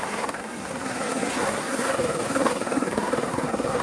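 Helicopter landing at close range: a loud, steady rapid chop of the rotor blades over a thin high whine, as it comes down and settles onto the helipad.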